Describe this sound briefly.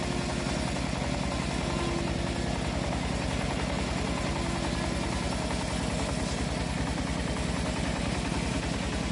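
Homemade band sawmill running steadily, its blade sawing lengthwise through a teak log.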